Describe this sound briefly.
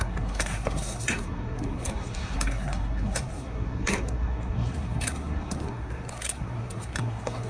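Toast-stall cooking.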